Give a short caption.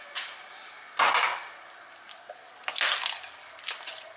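Metal spoon stirring a thick avocado and quark mash in a glass bowl: irregular sharp clinks and short scrapes of metal on glass, about half a dozen.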